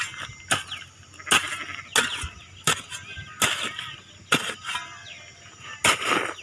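Short-handled hoe chopping and scraping into dry, gravelly red soil as earth is pulled into a planting hole around a coconut sapling. It is a repeated crunching strike, roughly one every two-thirds of a second, with a longer pause about five seconds in.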